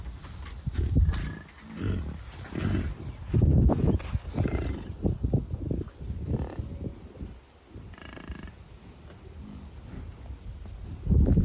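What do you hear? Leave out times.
Bison grunting.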